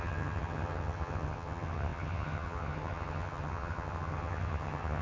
Soundscapes > Urban
AMBTraf Overgrown oil harbour with highway traffic and birds, Karlskrona, Sweden
Recorded 08:53 28/08/25 It’s morning in this harbour area that used to have oil silos. Traffic from a nearby highway is heard, and one construction vehicle drives past in the beginning. In this fenced area are plenty of bushes where blue tits sit. Seagulls fly around, one young seagull wheezing at the end, there are even rabbits hopping around. Zoom H5 recorder, track length cut otherwise unedited.
Karlskrona, Traffic, Birds, Seagulls, Industrial, Urban, Harbour, Town, Ambience, Cars, Morning, Overgrown, Tit, Sweden, Oil, Blue, Highway, Field-Recording